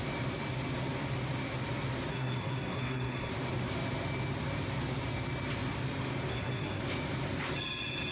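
Steady factory hall machinery noise: a low hum under a broad hiss. Near the end a click is followed by a brief high-pitched squeal lasting about a second.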